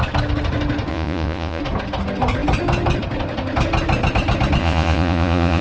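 Inboard engine of a small wooden fishing boat, just started and running with a steady, rapid pulsing beat.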